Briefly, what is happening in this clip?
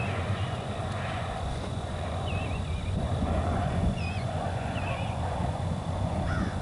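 Distant drone of a Cessna 150's four-cylinder Continental O-200 engine as the plane comes in to land, steady and low. Small birds chirp repeatedly over it in short wavering notes.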